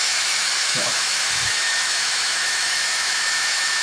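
Small electric motor of a toy bubble-robot kit running in its plastic gearbox with a steady high whine and hiss, being test-run. Near the end it is switched off and the whine glides down as it winds down.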